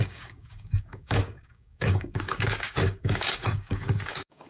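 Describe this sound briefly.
Hands squishing and pressing thick slime, a dense run of sticky crackles and pops as air pockets burst.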